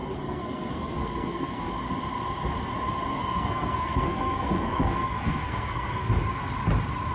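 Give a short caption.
Electric train moving along the platform: a steady electric whine.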